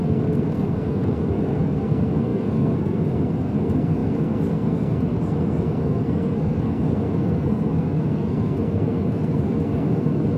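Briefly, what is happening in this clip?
Steady cabin noise inside an Airbus A319-100 on approach: a low, even rush of airflow and engines heard through the fuselage, with a faint steady hum.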